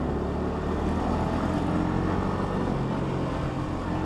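Yamaha XSR155's single-cylinder engine running steadily under way, with road noise.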